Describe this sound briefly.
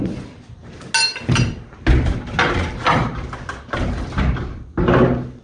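Irregular knocks and thuds of hand-tool work on a wooden roof panel: hammer blows and prying at plywood and asphalt shingles, some close together and others spaced out.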